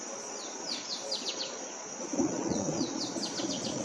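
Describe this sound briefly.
Insects droning steadily at a high pitch.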